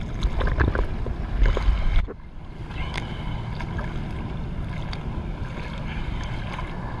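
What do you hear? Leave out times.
Seawater sloshing and splashing against a GoPro's waterproof housing held at the surface, a continuous choppy wash that is broken by two abrupt cuts.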